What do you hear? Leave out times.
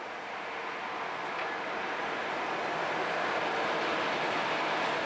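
Electric locomotive approaching on the line, its rumble of wheels and running gear growing steadily louder as it nears.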